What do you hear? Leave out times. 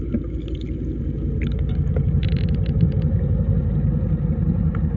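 Fishing boat's engine heard underwater as a steady low drone.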